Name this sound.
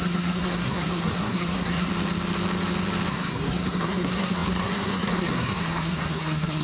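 drone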